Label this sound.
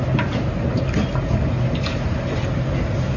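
deep frying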